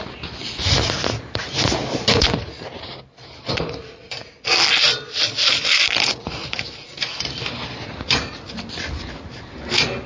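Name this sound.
rustling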